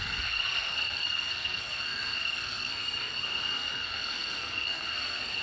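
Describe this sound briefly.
F-16 fighter's jet engine taxiing, a steady high whine over a rushing hiss that grows louder as the jet comes closer.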